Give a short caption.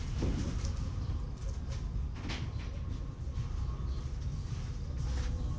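Footsteps knocking on the planks of a wooden pier deck over a steady low rumble.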